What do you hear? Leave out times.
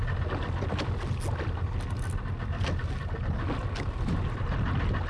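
Boat's engine running steadily with a low rumble, with scattered short clicks and knocks over it.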